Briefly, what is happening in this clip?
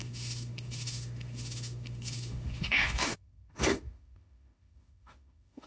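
A kitten licking a lollipop-style treat, soft wet clicks over a steady low hum. After a cut come several short, sharp puffs of breath, like coughs or snorts, from an alpaca and ponies at a gate, with quiet between them.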